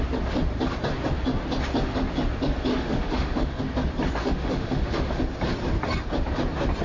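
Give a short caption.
Narrow-gauge steam train rolling along the track, its wheels clicking and clattering steadily over the rail joints.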